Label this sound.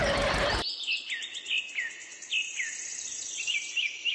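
tractor engine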